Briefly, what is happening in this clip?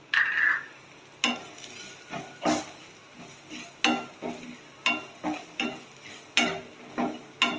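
Spatula stirring and scraping in a pan of onion and spices cooking in oil.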